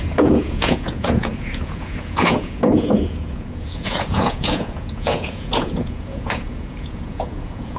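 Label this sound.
plastic tank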